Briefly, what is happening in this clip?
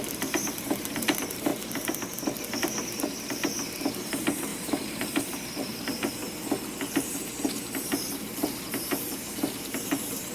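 Märklin 4159 live steam engine running under steam: a rapid, even clatter of strokes from its cylinders and motion work, with steam hissing.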